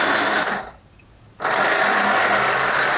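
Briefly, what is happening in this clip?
Battery-powered electric motor and gear train of a 1960s Marx Big Bruiser toy tow truck running as it drives forward.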